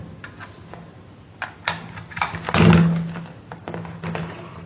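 Small plastic clicks and cable rustle from handling a USB tester and charger cable, with a few sharp clicks about two seconds in and a louder short knock just before the middle.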